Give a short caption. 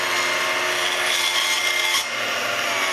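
Proxxon miniature benchtop table saw running alongside its dust-extraction vacuum, ripping a board of lumber.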